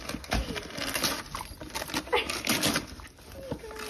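Wrapping paper crinkling and tearing in short irregular rips as a dog pulls it off a gift box with its mouth.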